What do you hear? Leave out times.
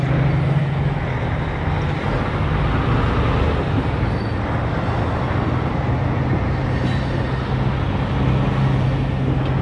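EMD SD40-2 diesel locomotives of a short freight train running as the train pulls away, a low steady engine drone that shifts slightly in pitch a few times, over a rumble of the moving train.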